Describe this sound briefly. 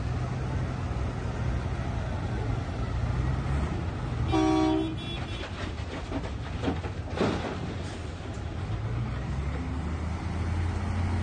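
Diesel wheel loaders, a Cat 980 among them, running while they dump dirt into a dump truck.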